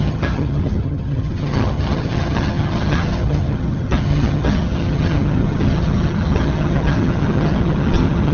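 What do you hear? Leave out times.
Freight wagons rolling slowly past, their wheels clacking over rail joints and points, with the steady running of a ChME3 diesel shunting locomotive's six-cylinder engine.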